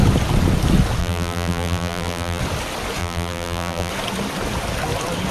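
Shallow stream running over rocks: a steady rush of water, heavier and lower in the first second, then even.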